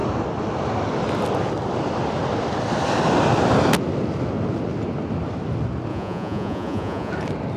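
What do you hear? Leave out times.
Ocean surf washing, with wind buffeting the microphone.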